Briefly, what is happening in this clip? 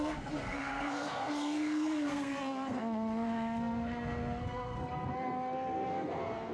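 Peugeot 106 S16 rally cars' 16-valve four-cylinder engines at high revs through several passes, each note climbing through the gears and dropping sharply at every upshift or lift. Tyre squeal comes in at times.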